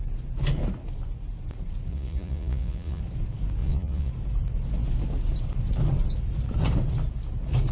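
4x4 truck towing a kayak trailer slowly along a bumpy dirt track: a steady low rumble of engine and tyres, with a few louder jolts about half a second in and twice near the end.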